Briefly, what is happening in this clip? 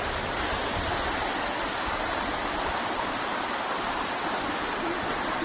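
Waterfall and stream cascading over rock into a pool: a steady rushing of water.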